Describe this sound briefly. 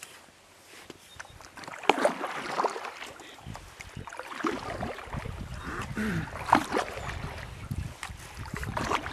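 Kayak paddle strokes.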